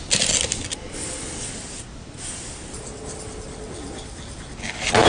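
Foam brush rubbing oily chain lube onto a sheet of paper, a soft scratchy sound, with a faint hiss of fine sand being poured over it. Near the end, one sharp slap as the sand-covered sheet is dropped onto a plastic tub.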